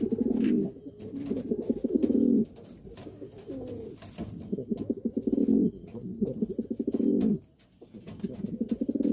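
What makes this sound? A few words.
pigeon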